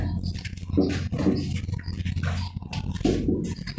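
Marker pen squeaking and scratching on a whiteboard in a run of short, quick strokes as a word is written by hand.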